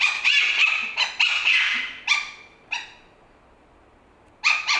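A white Pomeranian puppy, one to two months old, giving a run of short high-pitched yips and whines for a couple of seconds, one more about three seconds in, and another burst near the end. It is begging, standing up and pawing at a seated person's leg.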